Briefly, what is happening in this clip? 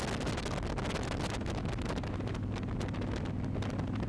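Heavy wind rush on a microphone riding on a motorcycle at road speed, over the steady low hum of the motorcycle's engine cruising.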